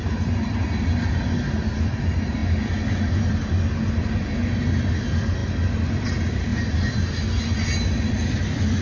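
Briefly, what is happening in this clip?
Freight train of steel tank cars rolling past: a steady low rumble of wheels on rail that grows louder.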